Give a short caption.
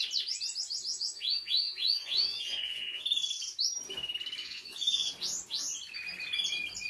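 Caged canaries singing.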